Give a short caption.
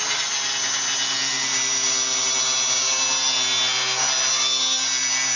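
Die grinder with a cutting wheel running at a high steady whine as it cuts the metal edge of a front fender, throwing sparks.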